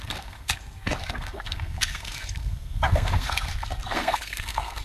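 Bare feet squelching and splashing through shallow muddy water, in irregular steps, over a steady low rumble.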